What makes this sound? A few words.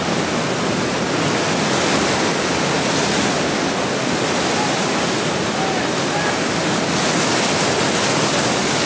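ocean waves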